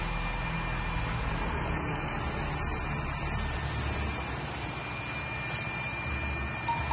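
A steady low rumble with a hiss over it, no single loud blast. Near the end come two short, high chime-like beeps.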